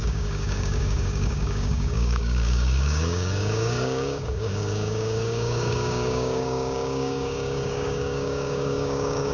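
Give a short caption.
Honda CB400 Super Four's inline-four engine heard from the rider's seat while riding.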